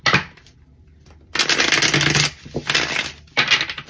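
A tarot deck being shuffled by hand. Sharp snaps of the cards come about half a second in and again near the end. Between them, about one and a half seconds in, is a riffling flutter that lasts about a second, followed by two shorter flutters.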